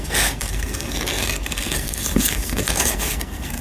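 Scissors cutting through black paper: a handful of faint, irregularly spaced snips with light paper rustle as the sheet is turned.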